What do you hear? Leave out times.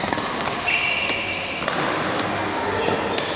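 Badminton rally: racket strings striking the shuttlecock in sharp smacks.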